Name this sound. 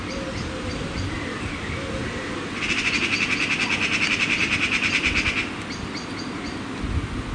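bird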